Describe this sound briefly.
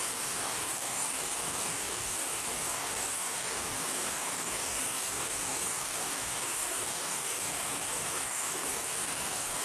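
A small wild mountain stream rushing steadily over its bed: an even, unbroken hiss of running water.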